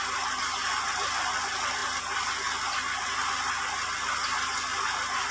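Farm tractor's diesel engine running steadily, with a fast even low pulse, while it drives the hydraulic crane mounted on it as the boom is raised and swung out.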